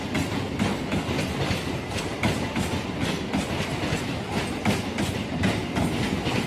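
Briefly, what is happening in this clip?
Coaches of an electric multiple-unit local train rolling past close by, their wheels clattering over rail joints in a rapid, uneven clickety-clack over a steady rumble.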